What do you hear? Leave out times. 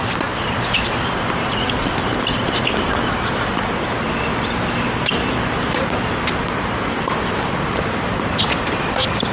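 Tennis ball struck by rackets and bouncing on a hard court.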